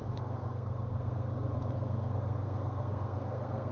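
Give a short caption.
Diesel freight locomotives approaching on the line: a steady low engine drone that grows gradually louder.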